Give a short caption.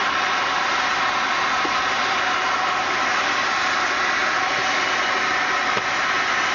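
Airbus A330 freighter's twin jet engines running at taxi power close by: a loud, steady whine over a rushing noise.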